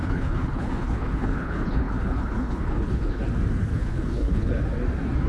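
Steady low rumble of metro station ambience, even throughout with no distinct events.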